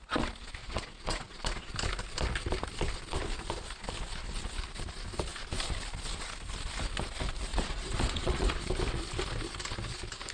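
Handheld eraser rubbed quickly back and forth across a whiteboard, wiping off marker writing in a run of short scrubbing strokes, several a second. It starts about half a second in and stops just before the end.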